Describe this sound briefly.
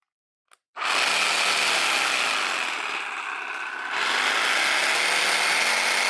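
Parkside PSSSA 20 Li B2 cordless 20 V jigsaw/sabre saw running free without a blade fitted. It starts with a short burst.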